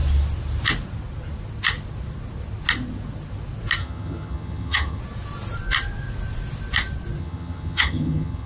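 Countdown-timer clock ticking, nine sharp ticks evenly spaced about once a second.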